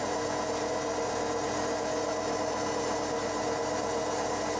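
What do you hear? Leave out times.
Hoover AC158 Classica 1000 front-loading washing machine on spin, its motor and drum turning at a steady high speed and giving a steady whine of several tones over a rushing hum.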